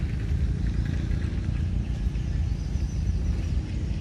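Outdoor ambience: a steady low rumble under a light hiss, with scattered faint clicks and rustles and a faint high steady tone midway through.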